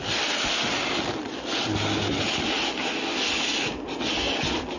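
Hands unpacking an egg incubator: rustling and rubbing of the packaging, rising and falling in several swells.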